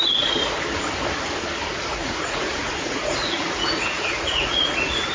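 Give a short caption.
Small birds chirping over the faint, steady trickle of a shallow stream.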